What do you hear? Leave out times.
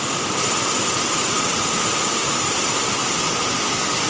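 Fast, muddy floodwater rushing over river rapids: a steady, loud rush of churning water.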